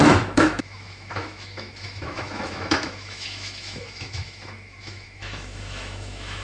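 Quick heavy footsteps thudding on a laminate floor in the first second, then quiet handling sounds: a cloth dipped in a plastic bucket and rubbed over the floor, with one sharper knock about three seconds in.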